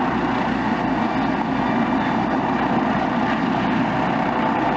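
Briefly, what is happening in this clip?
Eurocopter EC155 B1 helicopter running on the pad, rotors turning: a steady turbine whine from its twin turboshaft engines over the rotor noise.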